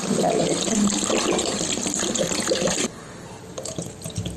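Water pouring and splashing into a pressure cooker full of chicken pieces and vegetables. It cuts off suddenly about three seconds in, leaving only a few faint drips and clicks.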